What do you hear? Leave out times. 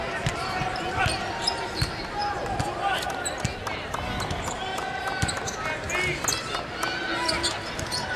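A basketball being dribbled on a hardwood court, with sneaker squeaks, players calling out and the murmur of an arena crowd.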